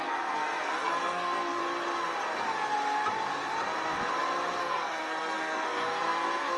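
Truck-mounted winch reeling in its cable under load, dragging a small International Harvester tractor, heard as a steady mechanical whine that slowly rises and falls in pitch over a running engine.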